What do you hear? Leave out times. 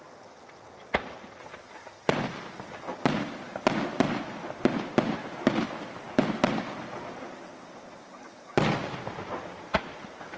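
Aerial fireworks display.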